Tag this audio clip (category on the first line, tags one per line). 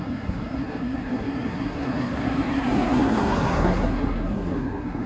Sound effects > Vehicles
car
moderate-speed
passing-by
asphalt-road
wet-road
studded-tires